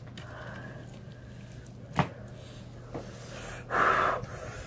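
A hard blow of breath out through pursed lips about four seconds in, a person trying to cool a mouth burning from very hot wing sauce, with a sharp click near two seconds in.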